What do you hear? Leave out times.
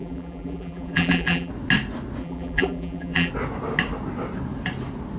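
Metal cutlery clinking and scraping on ceramic plates and serving dishes during a meal.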